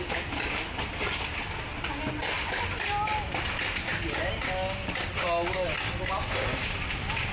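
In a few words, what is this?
tamping rod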